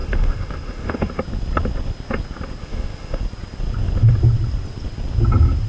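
Wind buffeting the microphone in low rumbling gusts, strongest about three and a half and five seconds in, with scattered light clicks and knocks in the first half.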